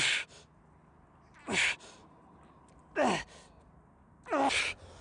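A man's loud, forceful exhalations while straining to hold a crow-pose balance: four hissing out-breaths about a second and a half apart, each with a groan that falls in pitch.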